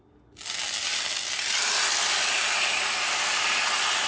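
Marinated flank steak laid into hot olive oil in a preheated cast-iron skillet: a loud sizzle starts suddenly about half a second in and carries on steadily as the meat is pressed down.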